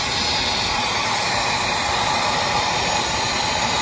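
Electric heat gun blowing a steady stream of hot air onto heat-shrink tubing over a soldered wire splice.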